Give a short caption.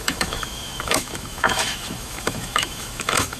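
5.56 cartridges being pressed one by one into an AR-15 magazine.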